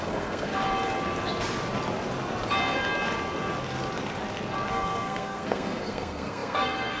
Riomaggiore, La Spezia province - main street
walking along the main street in Riomaggiore. it's bustling with people, restaurants and cafes are full. very lively atmosphere.